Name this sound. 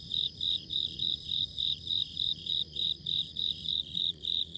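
cricket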